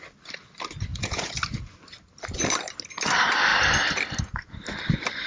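Handling noise of hands working gear: scattered clicks, knocks and rustling, with a denser rush of noise lasting about a second a little past halfway.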